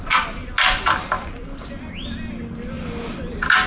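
A handful of short, sharp knocks and clinks from hand tools and metal parts being handled while a radiator bracket is fitted on a crawler dozer, with a faint short squeak near the middle.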